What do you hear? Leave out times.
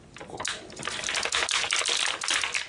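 Eggs tapping against a stainless steel pot as they are set in.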